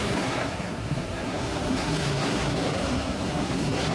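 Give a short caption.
Small sea waves breaking and washing up a sandy shore.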